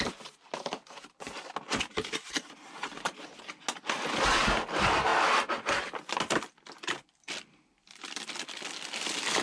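Cardboard model-train box being handled with sharp taps and scrapes, then a long stretch of rustling and sliding as the inner tray is drawn out of its sleeve, and plastic wrap crinkling around the car near the end.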